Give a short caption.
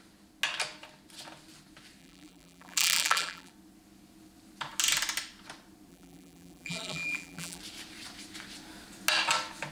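Hand ratchet clicking in short strokes as the oil pan bolts on a 700R4 automatic transmission are run down and tightened, with a few brief high tones and a low steady hum underneath.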